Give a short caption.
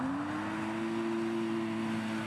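Historic rally cars on a gravel stage, their engines revving hard. The pitch climbs and drops over and over as they shift gears and lift for corners, over a constant noisy hiss.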